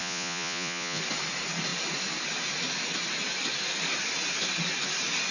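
Steady rushing hiss of a waterfall, even and unbroken.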